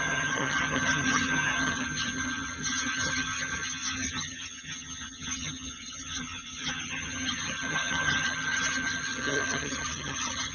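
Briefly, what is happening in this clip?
LIUDU TOP3400C automatic hot-air welder running as it welds a PVC membrane seam: a steady blower hum and rush of hot air, with a steady whine.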